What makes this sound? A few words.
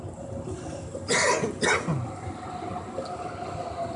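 cough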